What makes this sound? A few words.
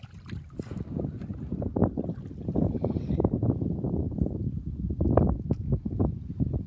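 wind and water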